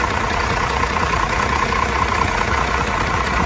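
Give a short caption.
1989 12-valve Cummins 5.9-litre inline-six diesel idling steadily.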